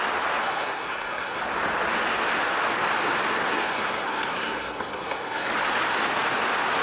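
Small waves washing onto a pebble shore, a steady rush of surf that swells twice and eases in between.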